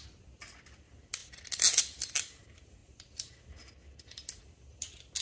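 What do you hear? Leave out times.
Steel 1/4-20 bolts clinking and scraping against a black metal plate as they are pushed by hand through its holes: short clusters of sharp metallic clicks with quiet gaps between.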